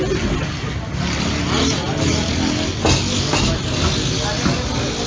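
A large batch of lassi being churned with a tall wooden churner spun by hand in a steel pot, against steady street-stall noise of voices and traffic. Two sharp clicks come a little past halfway.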